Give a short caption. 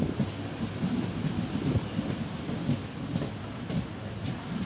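Passenger train running at speed, heard from inside a coach at an open window.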